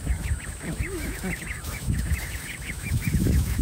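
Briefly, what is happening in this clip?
A small flock of ducks giving rapid, soft, high calls as they follow along, with footsteps and sticks rustling in dry leaf litter.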